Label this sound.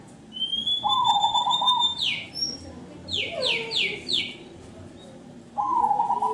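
dove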